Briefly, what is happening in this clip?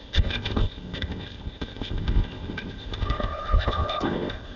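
YT Tues downhill mountain bike riding down a dirt trail: tyres rolling on the dirt, the bike rattling in quick clicks.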